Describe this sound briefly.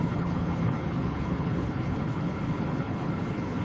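Steady low hum with a faint hiss inside a car's cabin, the background drone of the car.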